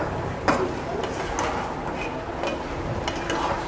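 A spatula stirring thick, sticky semiya kesari in a stainless steel pot, with scattered light clicks and scrapes as it knocks against the pot's sides and bottom.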